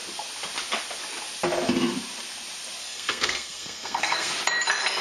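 Chopped onions and peppers sizzling in a stainless sauté pan, a steady frying hiss, with scattered clinks of metal pots and utensils and a brief metallic ringing about two-thirds of the way through.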